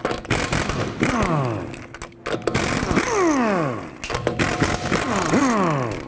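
Pneumatic impact wrench spinning off 19 mm lug nuts in three long bursts, each ending in a falling whine.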